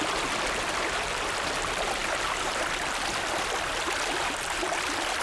Liukuaicuo, 淡水區, New Taipei City - Stream sound
Aircraft flying through, Sound of the waves
Zoom H6 XY
New Taipei City, Tamsui District, 16 April, ~07:00